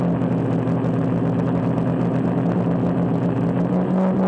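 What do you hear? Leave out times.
DJI Phantom quadcopter's motors and propellers buzzing steadily, heard close up from the camera mounted on the drone.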